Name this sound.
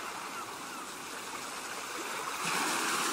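rushing noise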